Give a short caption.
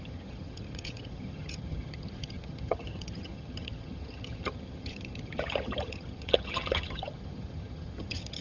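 Small knocks and clicks on a fishing kayak on calm water.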